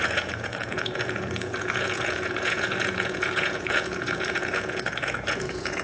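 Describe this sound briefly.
Dental surgical motor driving a contra-angle handpiece at low speed to work a threaded ridge expander into the bone. Its low hum starts and stops several times over a steady hiss of surgical suction and a fine crackle.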